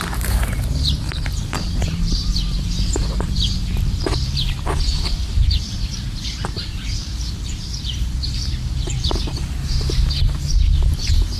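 Outdoor ambience of small birds chirping in short, high, repeated notes over a low steady rumble, with a few sharp clicks.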